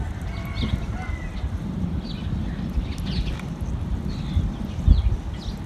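Small birds chirping in the background, several short calls and one brief held whistle, over a low outdoor rumble, with a single low thump about four and a half seconds in.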